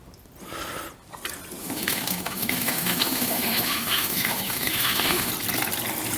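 Engine coolant gushing out of the Kubota D722 diesel's cooling system as it is drained, splashing into a drain tub and onto the floor. The pouring starts about two seconds in and then runs on as a steady splashing hiss.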